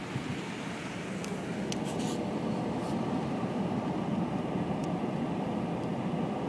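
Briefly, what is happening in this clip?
Steady low rumble of a vehicle driving slowly over a dirt road, heard from inside the cab.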